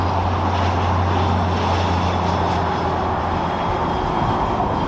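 Volvo roll-off truck hauling a dumpster past on a highway: a steady low diesel engine drone with tyre noise, among other passing cars. The drone fades about four and a half seconds in as the truck moves off.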